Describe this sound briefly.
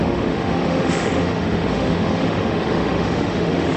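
Milwaukee core drill running steadily, coring into concrete.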